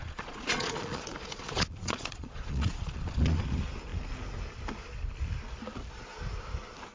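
Mountain bike rolling over rocky ground, with scattered clicks and knocks from the bike rattling over the rock, under a low rumble of wind on the microphone.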